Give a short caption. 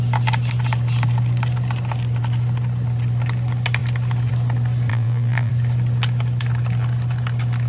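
A screwdriver backs small screws out of the plastic back plaque of a Gemmy singing fish, making scattered small clicks and plastic taps over a steady low hum.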